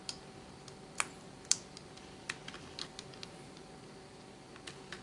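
Light, irregular clicks and ticks of a rimless compression-mount eyeglass frame's thin metal temple arms and small mount parts being handled and fitted by hand, with two sharper clicks in the first two seconds, over a faint steady hum.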